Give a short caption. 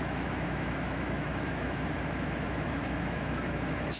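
Heavy diesel engine of a Hulcher Services rerailing crane running at high throttle with a steady whine.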